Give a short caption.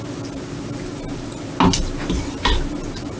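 Wooden spoon scooping thick, saucy spicy stir-fried squid from a metal pan and dropping it onto noodles in a ceramic bowl.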